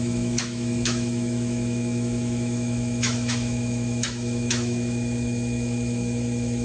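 Electric motor of a four-post car lift's hydraulic pump running with a steady, fixed-pitch hum, plus sharp metallic clicks every second or so, typical of the lift's safety latches catching as it raises the car.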